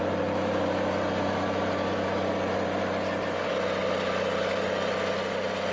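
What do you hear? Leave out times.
Minneapolis-Moline G1350 tractor engine idling steadily, its pitch held even throughout.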